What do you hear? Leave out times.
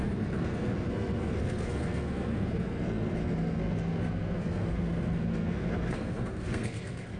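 Scania K280UB bus under way, heard on board: its 9.3-litre five-cylinder Scania DC9 diesel runs with a steady drone over road noise, and the engine note shifts in pitch.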